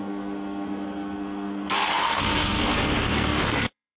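Honda Hornet 600 inline-four being started: a steady electrical hum, then about two seconds in the starter cranks loudly and the engine fires into a deep running note. The sound cuts off suddenly just before the end.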